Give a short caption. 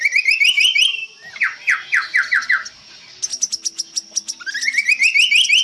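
Chestnut-capped babbler singing.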